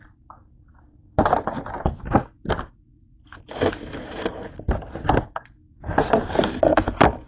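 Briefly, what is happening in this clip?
Paper take-out bag and foil sandwich wrappers rustling and crinkling as they are handled, in several long bouts with short pauses and a few sharp knocks.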